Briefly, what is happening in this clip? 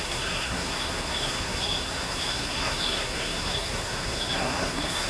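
Woodland evening ambience: a bird gives short rising chirps over and over, over a steady high insect drone. Footsteps crunch now and then on dry leaves and twigs.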